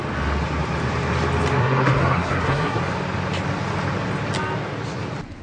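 Street traffic: a passing vehicle's low rumble swells to a peak about one and a half seconds in and slowly fades, then drops suddenly to a quieter background hush.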